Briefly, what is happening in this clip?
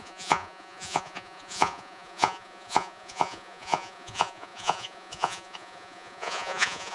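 Kitchen knife slicing cucumber on a wooden cutting board.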